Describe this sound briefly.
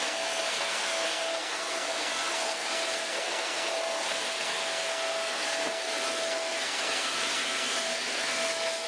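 Woly corded cyclone stick vacuum running steadily as its floor head is pushed over a hard floor: a constant rush of air with a steady whine.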